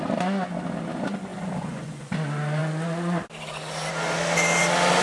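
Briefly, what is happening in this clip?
Rally cars driven flat out on a tarmac special stage, beginning with a Škoda Fabia R5, several cars passing in turn. Each engine's pitch climbs hard and drops sharply at every gear change, swelling as the car nears and fading as it goes.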